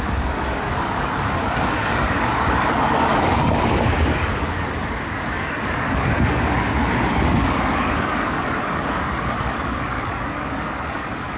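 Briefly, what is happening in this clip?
Road traffic.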